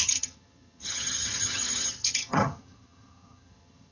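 Spray foundation can sprayed onto a kabuki brush: a steady high hiss lasting about a second, between a few clicks from handling the can. About two and a half seconds in there is a louder knock.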